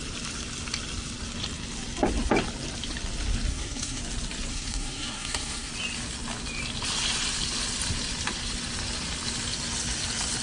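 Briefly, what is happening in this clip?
Carp pieces deep-frying in hot oil, a steady sizzle.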